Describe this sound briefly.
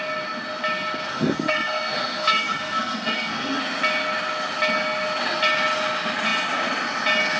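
Narrow-gauge steam locomotive 493, a K-37 2-8-2, approaching with a log train, steam hissing and the sound growing louder as it nears.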